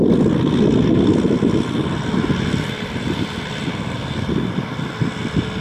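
Kubota M6040 tractor's four-cylinder diesel engine running under load as it tows a trailer stacked with rice sacks, a rough low rumble that is loudest at the start and swells again near the end.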